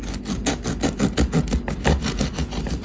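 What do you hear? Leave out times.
Bread knife sawing through a whole wheat loaf on a wooden board.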